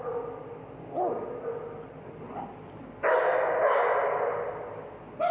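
Dogs vocalising as they play: a short whine about half a second in, a loud rough bark-growl lasting about a second around the middle, and a held high whine near the end.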